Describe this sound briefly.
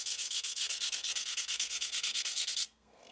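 Hand scrubbing the etched surface of a feather Damascus hatchet head in a bucket of liquid to clear the etch residue and bring out the pattern. It comes as three long spells of a loud, fast rubbing hiss, with quieter wet handling and small splashes between them.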